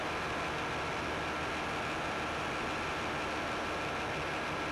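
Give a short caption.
Paramotor engine and propeller droning steadily at cruise, with an even rushing hiss and a steady high tone over it.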